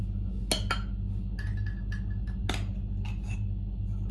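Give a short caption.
A metal spoon clinking lightly against glass kitchen bowls.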